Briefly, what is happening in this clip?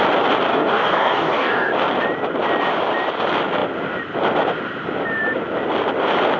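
Wind rushing over the microphone of a paraglider in flight.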